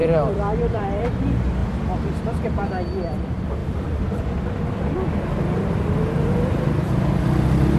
Μιχαήλ Καραολή, Ξάνθη, Ελλάδα - Mpaltatzi Square/ Πλατεία Μπαλτατζή 19:45
Mild traffic, people passing by, talking.